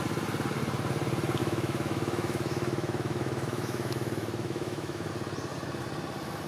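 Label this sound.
vehicle engine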